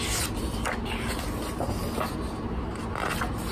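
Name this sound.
book pages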